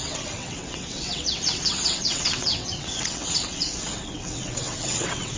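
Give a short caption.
Birds chirping outdoors, a quick run of short falling notes, over a steady high hiss.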